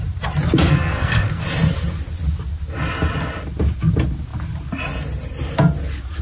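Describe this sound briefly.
Handling noises from a bidet T-valve and braided supply-hose fitting being turned by hand under a toilet tank.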